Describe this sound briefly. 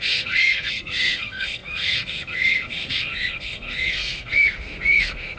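Black storks calling at the nest during the pair's greeting.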